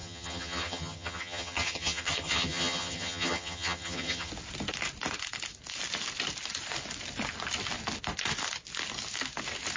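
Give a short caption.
Chunks of gym chalk crushed and crumbled in a bare hand, giving a run of irregular crackles with sharper snaps now and then as the pieces break and the powder pours out.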